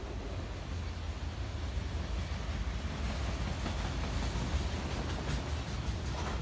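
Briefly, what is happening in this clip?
Freight train of autorack and tank cars rolling past close by: a steady rumble of steel wheels on the rails.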